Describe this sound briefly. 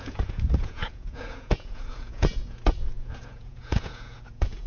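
Irregular thumps and slaps from bouncing on a trampoline mat and hitting a large inflatable rubber ball back and forth.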